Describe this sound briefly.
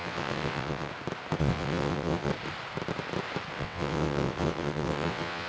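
Fireworks display: aerial shells bursting one after another with hardly a break, so the reports run together into a continuous rumble and crackle.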